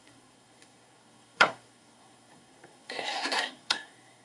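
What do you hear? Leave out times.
Small metal cutters and hand tools clicking as the used end of copper desoldering wick is snipped off.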